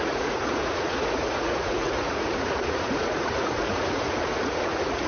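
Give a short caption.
Stream water flowing steadily, an even, unbroken wash of water noise.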